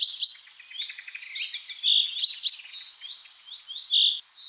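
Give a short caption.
Birdsong.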